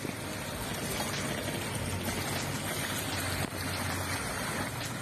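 Wind rushing over the microphone across open river water, with a low steady hum underneath.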